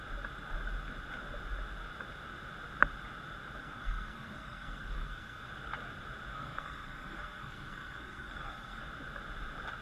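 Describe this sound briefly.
Steady rush of river rapids.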